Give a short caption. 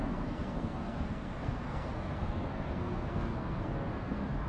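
Road traffic on a town street.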